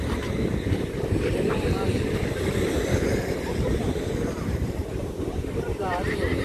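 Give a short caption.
Wind buffeting the microphone in a steady low rumble, with faint talk from people nearby.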